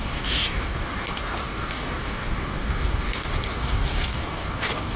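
Steady low rumble with scattered sharp clicks and two short rustles, about half a second in and just after four seconds, typical of wind and handling on a handheld camera outdoors.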